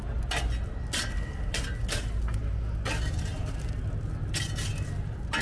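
Scattered light clinks and knocks of dishes, utensils or trays being handled, the loudest a sharp knock near the end, over a steady low hum.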